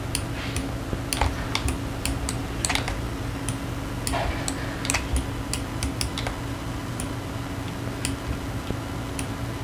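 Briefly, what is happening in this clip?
Scattered, irregular clicks of a computer mouse and keyboard being worked at a desk, over a steady low hum.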